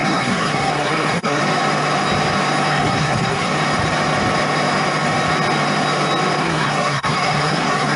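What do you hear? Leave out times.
Homemade lathe running steadily: an even motor hum and whir.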